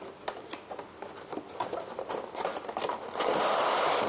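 Clear plastic packaging casing sliding out of a cardboard box, with small clicks and crinkles of plastic and card as the box is handled, then a loud scraping rustle lasting about a second, starting about three and a half seconds in, as the casing is drawn out.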